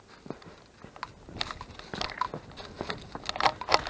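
Footsteps crunching along a trail: a run of irregular crunches and clicks, sparse at first and growing denser and louder from about halfway, loudest near the end.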